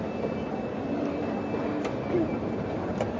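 Steady mechanical rumble of a moving escalator, with a few faint clicks, amid the background noise of a large hall.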